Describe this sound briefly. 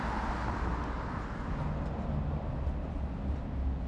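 City street traffic: cars and buses passing with engines running, a steady rumble of road noise.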